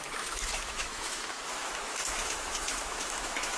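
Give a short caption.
Water sloshing in a metal basin as fresh red chilies are handled and washed.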